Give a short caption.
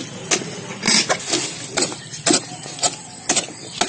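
Small cleavers chopping the rind off raw jackfruit.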